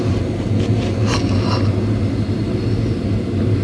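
Steady low hum of room noise, with a couple of faint soft rustles between one and two seconds in.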